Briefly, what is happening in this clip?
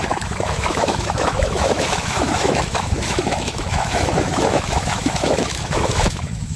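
Grass rustling and water sloshing as someone wades through tall grass in shallow water, over a low wind rumble on the microphone.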